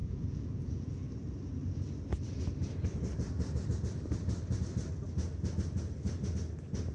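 Wind buffeting a phone's microphone on an open-air skyscraper-top deck: a loud, steady low rumble with frequent brief crackles.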